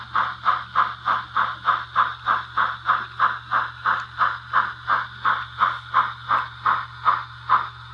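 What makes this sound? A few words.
model train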